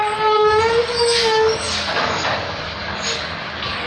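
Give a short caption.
Front-loader garbage truck running steadily.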